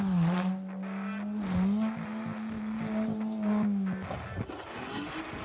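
A car engine held at high, nearly steady revs for about four seconds, its pitch dipping briefly twice, then an engine revving up with a rising pitch near the end.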